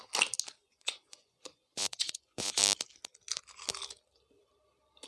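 Close-miked chewing, heard as a string of short, irregular crunches, with a fried puri torn apart by hand. The last second or so is quieter.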